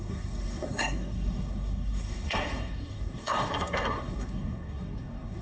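Scattered light metallic clicks and clinks of a wrench on the drive-gear nut of a Cummins 6BT's P-pump, the inline injection pump, as the nut is loosened and turned off by hand. One sharper click about two seconds in is the loudest.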